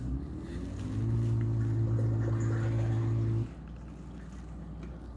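KitchenAid dishwasher pump motor starting up, its hum rising in pitch for about a second, then running steadily for about two and a half seconds before cutting off abruptly.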